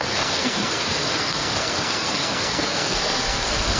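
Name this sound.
bleep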